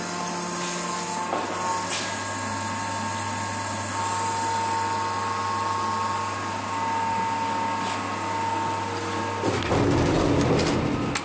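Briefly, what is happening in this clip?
Steady electrical hum with a thin whining tone from the elevator's equipment.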